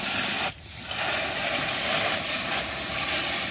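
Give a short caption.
Handheld water spray nozzle hissing steadily as it sprays a fine mist of water over plastic toys in a tub.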